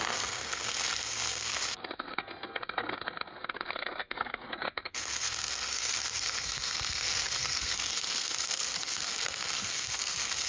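Stick (shielded metal arc) welding arc burning as a flux-coated electrode rod is run along a steel plate: a dense, continuous crackle that cuts off suddenly near the end when the arc is broken.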